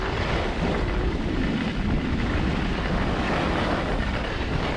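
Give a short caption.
Wind rushing over the microphone during a downhill ski run, with the hiss of skis sliding over snow, swelling and easing a little from moment to moment.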